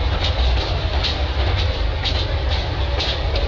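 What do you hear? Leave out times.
Outdoor ambience.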